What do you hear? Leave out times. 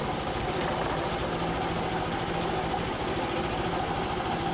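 Suzuki Burgman 125 fuel-injected scooter's single-cylinder four-stroke engine running steadily.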